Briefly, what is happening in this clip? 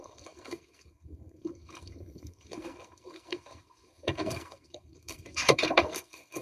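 Water sloshing and slapping against the hull of a small open boat drifting at sea, with irregular small knocks.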